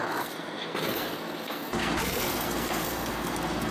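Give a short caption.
An old boom truck's engine runs steadily while a log swung from its boom crashes down onto a car.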